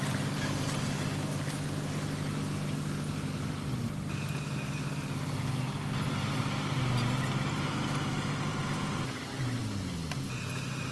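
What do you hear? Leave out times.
Heavy diesel engine of earthmoving machinery running steadily, with small swells in level now and then.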